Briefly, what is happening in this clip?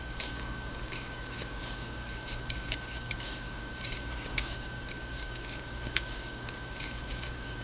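Small irregular clicks and scrapes of a loom-knitting hook working yarn loops off the pegs of a wooden knitting loom, the loops being lifted off one by one for the bind-off. A steady thin whine and low hum run underneath.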